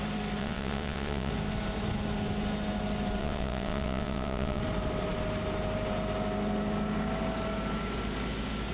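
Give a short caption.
Satoh Mitsubishi Bull compact tractor's engine running steadily from the driver's seat, its pitch drifting slightly.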